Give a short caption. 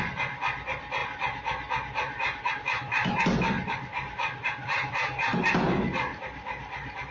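Power hammer striking hot steel in a closed forging die.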